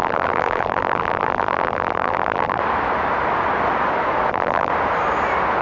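Steady rush of flowing river water, an even unbroken noise with no rise or fall.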